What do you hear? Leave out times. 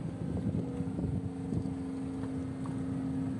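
A fishing boat's engine running with a steady hum, with scattered low voices over it.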